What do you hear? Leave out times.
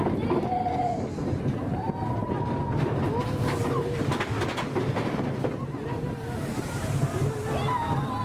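Mine-train roller coaster cars running along their track with a steady low rumble, riders' voices calling and whooping over it through the ride.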